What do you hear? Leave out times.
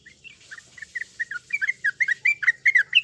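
Yellow-vented bulbul (trucukan) singing.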